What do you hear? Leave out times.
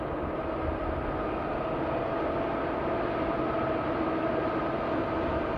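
Several Conrail diesel-electric locomotives working hard at the head of a freight train as it approaches and passes, putting up exhaust smoke. A steady engine drone with a whine over it, growing slowly louder.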